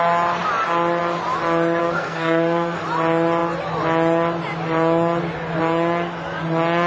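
Aerobatic biplane's piston engine and propeller, its sound swelling and fading in a regular pulse a little more than once a second as the plane tumbles through a maneuver, over a steady low drone.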